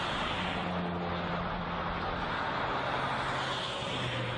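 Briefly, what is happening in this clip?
Double-stack container freight train rolling past: a steady rush of wheels on rail.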